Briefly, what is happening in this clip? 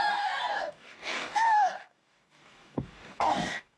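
A person's voice crying out as she comes to after a pretend adrenaline shot.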